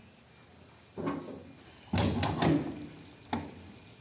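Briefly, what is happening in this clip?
Steel well door being shut and bolted: a series of metal clanks and thuds as the shutters swing against the frame and the sliding bolt is worked, one clank ringing briefly.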